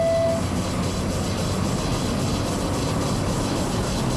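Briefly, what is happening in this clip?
Opel Astra Coupe Bertone Edition's engine and tyre noise heard from inside the cabin, a steady loud rumble while driving.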